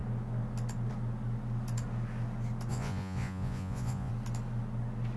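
Scattered sharp clicks of a computer mouse and keyboard being used, about eight to ten of them, over a steady low hum.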